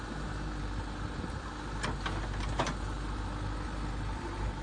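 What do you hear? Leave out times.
Steady, engine-like idling drone.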